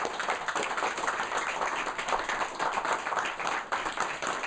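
A small group of people applauding, many quick hand claps running together without a break.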